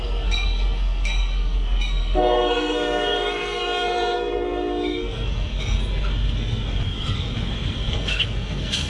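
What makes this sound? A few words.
freight train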